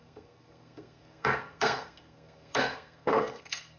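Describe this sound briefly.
Mallet blows on a chisel chopping a mortise in white oak: sharp wooden knocks in irregular groups.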